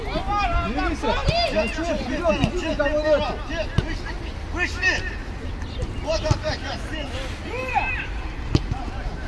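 Footballers shouting and calling to each other across the pitch during play, with a few sharp knocks of the ball being kicked.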